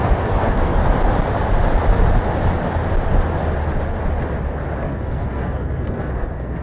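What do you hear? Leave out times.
Daihatsu Feroza 4x4 driving along a gravel track: the engine runs steadily under a continuous rush of tyre noise on gravel.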